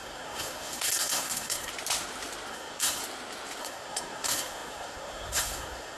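Irregular sharp knocks and clicks of hard objects: a quick cluster about half a second in, then single knocks every second or so, over a steady low background noise.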